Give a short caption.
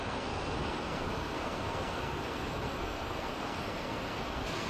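Water rushing over a dam weir and down a rocky stream, a steady rush.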